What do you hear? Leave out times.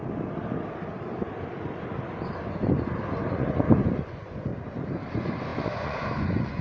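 Wind buffeting the microphone in gusts.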